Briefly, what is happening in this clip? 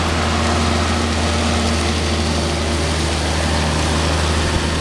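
Caterpillar 740 articulated dump truck's diesel engine running steadily as the loaded truck drives by.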